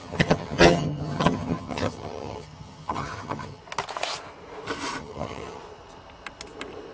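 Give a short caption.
Irregular clicks, knocks and rattles of a pickup's door and keys being handled, with no engine running.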